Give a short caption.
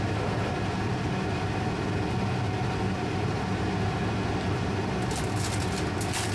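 Steady machine hum from a fan-type appliance running.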